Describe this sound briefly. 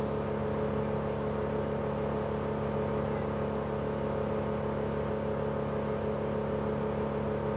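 Truck-mounted crane's engine running steadily at a constant raised speed while it lifts a section of pine trunk. A few faint ticks sound over it.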